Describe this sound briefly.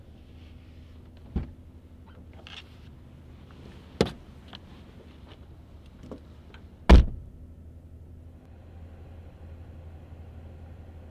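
Sounds of a stopped car: a steady low engine hum with scattered clicks and knocks.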